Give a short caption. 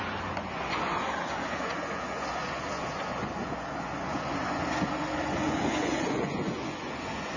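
Mercedes-Benz SLS AMG's V8 engine running as the car pulls slowly away.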